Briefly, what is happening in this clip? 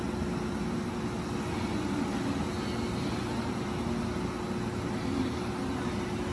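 JR East E233-series electric commuter train standing at the platform with a steady hum.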